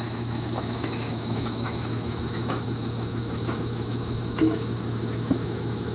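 Steady high-pitched insect chorus over a low steady hum, with a few faint knocks in the second half.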